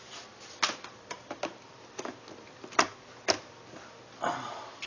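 Sharp plastic clicks and knocks, about six at uneven intervals, then a short scraping rustle, as the ATM's power cable and plug are handled at a wall power strip.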